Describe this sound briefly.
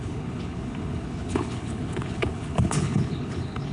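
Tennis balls being struck.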